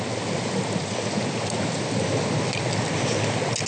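A few faint sharp clicks from monofilament line and a plastic GoPro extension arm being handled, over a steady outdoor hiss.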